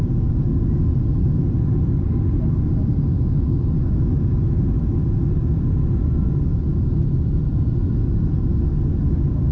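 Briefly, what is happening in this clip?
Boeing 777-200ER's GE90 turbofan engines at takeoff power, heard inside the cabin as a loud, steady, deep rumble of the takeoff roll.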